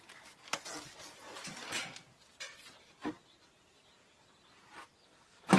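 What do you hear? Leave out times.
Bamboo poles and roof panels of a bamboo-and-thatch coop being pulled apart and dropped by hand: irregular knocks, cracks and scraping, with dry thatch rustling.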